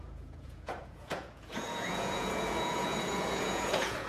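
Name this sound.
vacuum cleaner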